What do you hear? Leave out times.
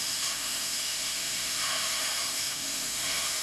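A CO2 laser engraving machine cutting 3 mm plywood gives off a steady hiss, which fits the air assist blowing through the cutting head, over a low steady hum.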